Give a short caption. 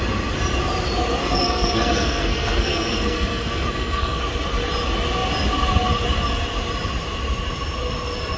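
Metra Electric bilevel electric commuter train pulling in and rolling past.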